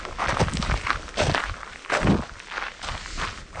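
Footsteps of a person walking close to the microphone, about two steps a second.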